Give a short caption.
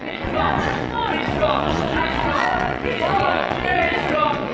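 Cornermen and spectators shouting over each other at a K1 kickboxing bout, with thuds of kicks and punches landing.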